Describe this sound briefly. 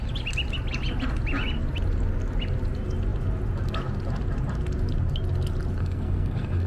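Ducklings peeping in short high cheeps.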